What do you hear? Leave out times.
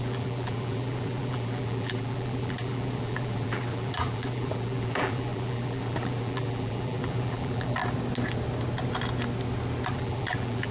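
A lock pick and tension wrench working in the keyway of an ASSA V-10 high-security cylinder, which has six top pins and five side finger pins: irregular small metallic clicks and ticks, some in quick clusters.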